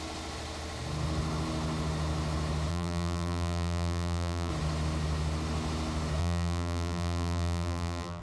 Sound effects > Vehicles
Ferrari Engine On Front
Front POV of a Ferrari engine turning on. Recorded with: Sound Devices Mix Pre 6 - II, Sennheiser MKH 50